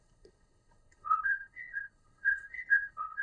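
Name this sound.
whistling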